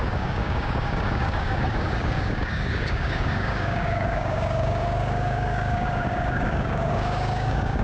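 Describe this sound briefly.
Racing car engines running on a circuit in a loud, unbroken din.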